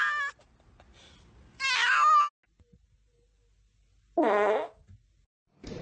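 Cats meowing loudly in three separate cries: a long wavering yowl at the start, a shorter rising meow about one and a half seconds in, and a falling meow about four seconds in.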